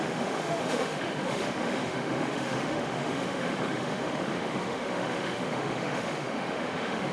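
Nagoya subway Meijo Line train running through a tunnel, heard from inside the front car: a steady noise of wheels on rail, with a few faint clicks a second or two in.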